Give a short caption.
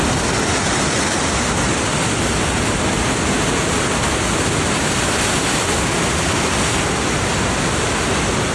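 Heavy storm surf breaking and washing in, a steady loud rush of white water, with a few brief surges now and then and some wind on the microphone.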